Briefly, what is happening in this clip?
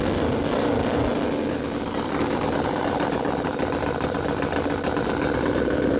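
CISON FG-VT9 9cc V-twin model gasoline engine running steadily. Its owner reports that it misfires on one cylinder.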